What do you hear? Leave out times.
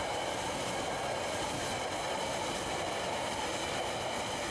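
Empty coal hopper wagons of a TasRail freight train rolling past at a steady speed: a continuous, even wheel-and-rail noise with a few steady high tones over it.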